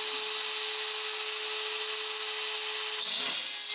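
Trim router serving as a desktop CNC's spindle, running at high speed with a steady whine and hiss as its bit mills a pocket into an aluminium plate. The sound shifts briefly about three seconds in.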